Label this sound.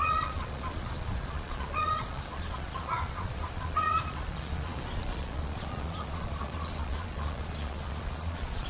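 chicken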